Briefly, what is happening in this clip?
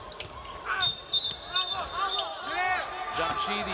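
Basketball game in play in an arena: a ball bouncing on the hardwood court, with quick sharp strikes and squeaks, and voices and crowd noise echoing in the hall.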